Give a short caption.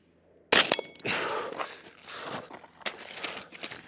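Shots from an AR-style rifle, several single sharp cracks spread through the stretch, between spells of running footsteps and rattling gear.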